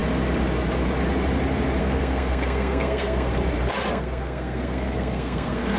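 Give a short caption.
Daewoo Solar 50 wheeled excavator's diesel engine running steadily under load, its pitch shifting as the arm and bucket work the soil, with several sharp knocks of the bucket and linkage spread through.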